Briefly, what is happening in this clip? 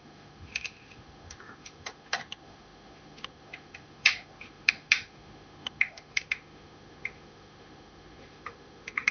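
Scattered small plastic clicks and knocks as a plastic toy train engine is handled and its body shell is pried off the chassis.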